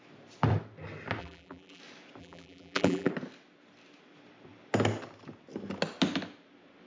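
Black hard plastic carrying case being set down on a wooden table and opened: a few sharp knocks and clacks, one about a second in, another about three seconds in, then a cluster near the end as the latches are undone and the lid lifts.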